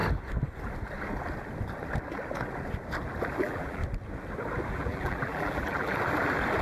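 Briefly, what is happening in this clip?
Strong wind buffeting the microphone over the rush and splash of choppy water against a 12 ft Liquid Logic Saluda kayak being paddled into a headwind.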